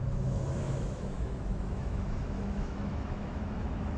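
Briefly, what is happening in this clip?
City street traffic: a steady hum of cars and engines passing.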